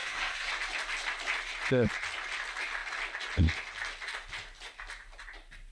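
Audience applauding, a dense patter of clapping that thins out and fades away near the end. A man's short "uh" cuts through about one and a half seconds in.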